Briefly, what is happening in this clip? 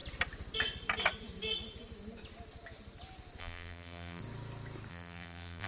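Steady high chirring of insects, with a few sharp clinks of serving spoons against steel alms bowls and dishes.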